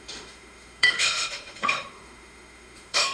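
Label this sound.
toddler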